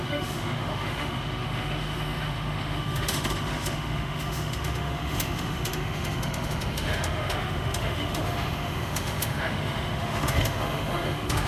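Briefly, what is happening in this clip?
Changi Airport Skytrain car running along its guideway, heard from inside the car: a steady low rumble.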